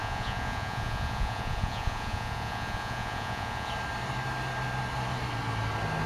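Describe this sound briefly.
A 1500-watt heat gun running on high: a steady fan-motor hum with the rush of blown air.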